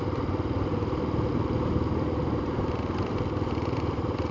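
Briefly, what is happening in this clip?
Yamaha FZ25 motorcycle's single-cylinder engine running steadily while riding.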